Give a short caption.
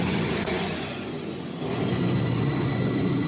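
Metal clinks and taps of a hand tool working a bolt on the scooter's cover.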